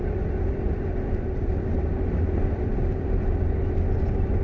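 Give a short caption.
Steady running noise of a moving vehicle heard from inside its cabin.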